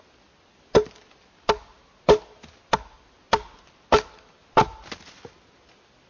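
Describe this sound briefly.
Axe chopping into a standing birch log, hewing chips off its face.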